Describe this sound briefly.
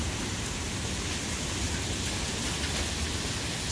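Heavy thunderstorm rain pouring steadily, with low thunder rumbling underneath.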